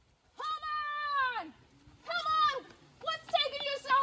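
High-pitched voices calling out: one long held cry that drops in pitch at its end, a shorter second cry, then excited shouting near the end.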